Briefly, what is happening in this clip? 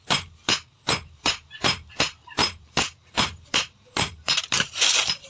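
Hand hammer forging a red-hot steel rod on an anvil.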